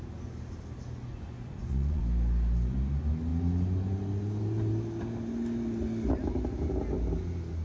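Porsche 911 flat-six engine accelerating hard away, starting loud about one and a half seconds in with its note rising in pitch for a few seconds before levelling off, with a short break in the note about six seconds in.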